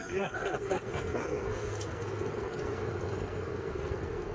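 Steady road and engine noise heard inside a car's cabin while driving through a road tunnel, with a continuous low hum.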